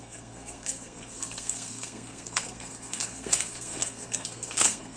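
Thin clear plastic bag crinkling as it is handled around a speed cube, in a run of small irregular crackles, with the loudest crackle near the end.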